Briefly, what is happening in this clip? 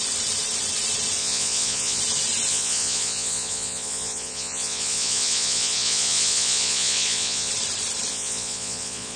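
Battered snapper fillets deep-frying in hot oil.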